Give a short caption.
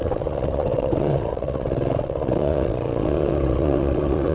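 Off-road vehicle engine running continuously while riding a rough dirt trail, its pitch rising and falling with the throttle.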